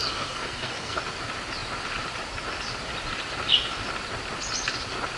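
A few faint, short bird chirps over quiet outdoor background noise, the clearest one about two thirds of the way in.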